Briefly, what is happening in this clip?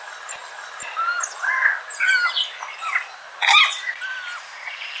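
Several birds calling: about ten sharp single notes at uneven intervals.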